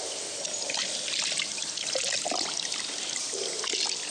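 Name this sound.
pouring liquid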